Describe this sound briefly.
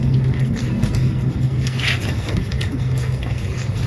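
Several young puppies lapping and slurping milky liquid from a foil pan: faint, irregular wet clicks over a steady low hum.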